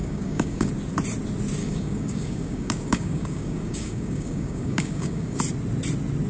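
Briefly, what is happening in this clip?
Boxing gloves smacking against focus mitts in short combinations of two or three punches, with pauses between. Under them runs a steady low background rumble.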